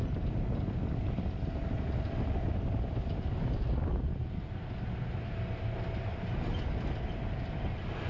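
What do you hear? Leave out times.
Side-by-side utility vehicle's engine running as it drives along a dirt track, with tyre and road noise.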